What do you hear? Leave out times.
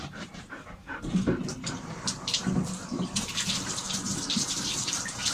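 Water splashing and trickling in a bathtub as a wet dog's paws and tail are wrung out by hand.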